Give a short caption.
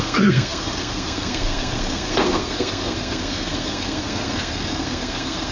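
Pork curry sizzling in a pot with a steady hiss, with a few knocks of a utensil against the pot.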